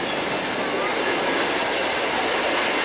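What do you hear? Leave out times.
Container freight train's wagons rolling past on the rails, a steady noise of wheels on track.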